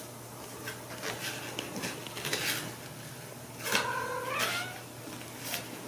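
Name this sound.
cat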